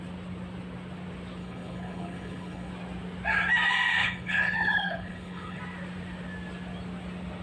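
A rooster crows once, about three seconds in: a loud held note that breaks into a second part falling in pitch and trailing away. A steady low hum runs underneath.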